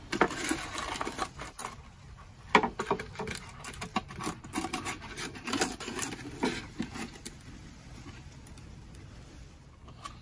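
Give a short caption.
Scraping and rubbing along the split seam of a Kamaka ukulele's wooden body, clearing out old glue.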